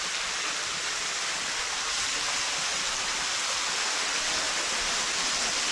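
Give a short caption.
Waterfall splashing into a canyon pool: a steady rush of falling water that grows slowly louder.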